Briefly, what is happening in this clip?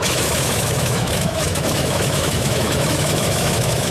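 Pratt & Whitney R-2800 Double Wasp 18-cylinder radial aircraft engine running steadily with its propeller turning, a loud, even rumble.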